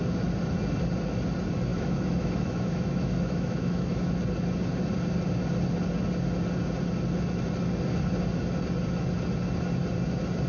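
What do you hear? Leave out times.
Steady cabin noise of a Boeing 717-200 on descent: an even roar of airflow and the drone of its rear-mounted Rolls-Royce BR715 turbofans, with a steady low hum underneath.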